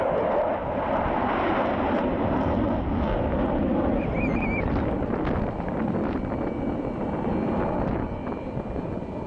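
Jet noise of a Sukhoi Su-27 fighter's twin AL-31F turbofans as it flies a display pass overhead: a loud, steady rushing that eases slightly as the jet moves away near the end, with wind noise on the microphone.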